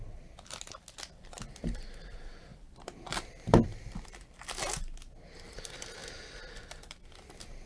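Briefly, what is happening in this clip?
Bowman Chrome trading cards handled with cotton-gloved hands: slick chrome cards sliding and clicking against each other with papery rustling as the stack is flipped to the next card.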